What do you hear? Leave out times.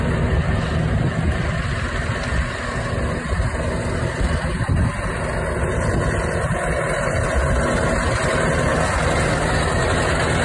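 Scania R620's V8 diesel engine idling steadily.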